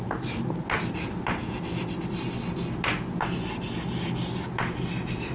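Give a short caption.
Chalk writing on a chalkboard: irregular sharp taps as the chalk strikes the board, about nine in all, with faint scratching strokes between.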